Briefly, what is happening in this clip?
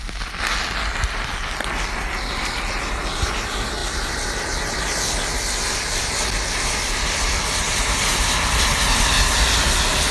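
Matchstick sculpture igniting in a chain reaction, thousands of match heads flaring one after another in a continuous fizzing hiss of fire.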